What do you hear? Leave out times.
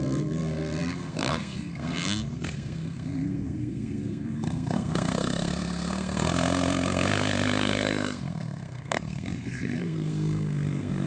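Motocross dirt bike engines revving hard, the pitch climbing and dropping over and over as the riders open the throttle, shift and back off around the track. Several bikes are heard, growing louder and fading as they pass.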